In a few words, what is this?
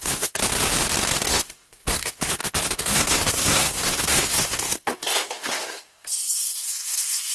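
aluminium foil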